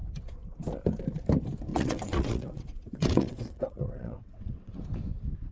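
Fishing rods and reels knocking and clattering as they are pulled about in a boat's rod holder, a few sharp knocks over a low rumble of wind on the microphone.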